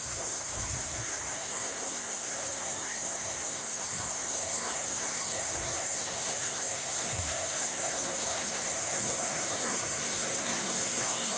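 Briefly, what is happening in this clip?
Water cascading down a stepped stone weir: a steady rushing hiss that holds at an even level throughout.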